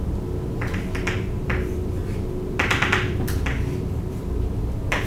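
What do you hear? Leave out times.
Chalk writing and drawing on a blackboard: short scratchy strokes and taps in clusters.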